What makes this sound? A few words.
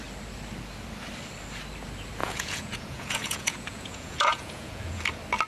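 firewood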